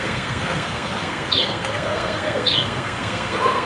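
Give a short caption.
Doves cooing over and over.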